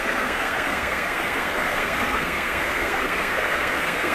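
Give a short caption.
Shallow stream water running over rocks, a steady rushing noise.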